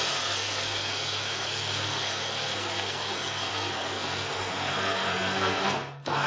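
Electric food processor grinding blanched almonds, its motor running steadily under load; it stops about six seconds in and starts up again at once.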